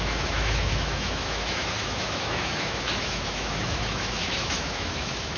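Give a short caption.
Heavy rain falling steadily, with water pouring off the roof edge and splashing onto the tiled courtyard floor.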